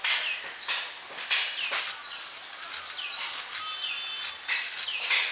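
Bitter gourd being sliced on a boti, the curved floor-mounted blade of Bangladeshi kitchens: a run of short, crisp cutting strokes, about one every half second to second, thinning out in the middle before picking up again near the end. Birds chirp faintly in the background.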